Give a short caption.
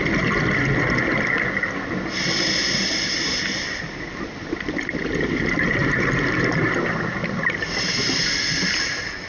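Scuba diver breathing through a regulator: a hiss on each inhale.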